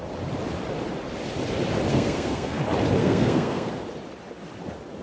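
Ocean surf: one wave swelling to a peak about three seconds in, then washing back and fading.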